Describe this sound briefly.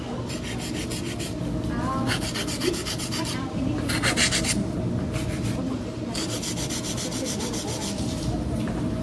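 Hand nail file rasping back and forth across powder-coated coffin-shaped nails in repeated short bursts of quick strokes, roughing in their shape. A low steady hum runs underneath.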